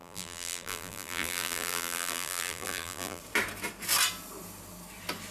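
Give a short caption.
Pizza peel scraping and knocking against the stone of an electric pizza oven as a pizza is slid in.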